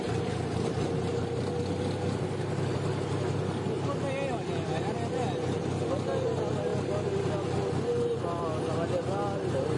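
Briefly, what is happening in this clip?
John Deere tractor's diesel engine running steadily while the tractor is driven along.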